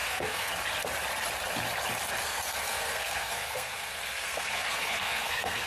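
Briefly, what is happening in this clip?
Pork belly slabs sizzling in a pan.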